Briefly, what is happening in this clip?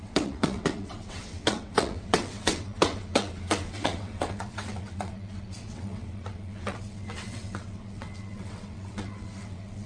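Hands slapping and patting flatbread dough to stretch it for the tannour.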